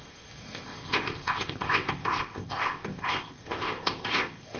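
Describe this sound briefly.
Screw-type brake pipe flaring tool being turned to form an imperial flare on a brake line.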